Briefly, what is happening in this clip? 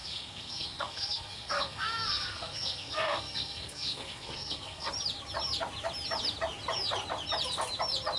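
Chicks peeping constantly in short, high, falling notes, with a hen clucking low in between.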